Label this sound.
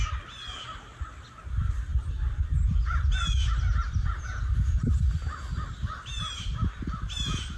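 birds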